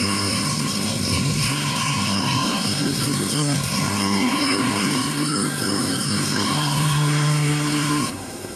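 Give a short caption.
Semi-automatic optical lens edger running: its motor hums steadily while a clamped spectacle lens turns against the grinding wheel.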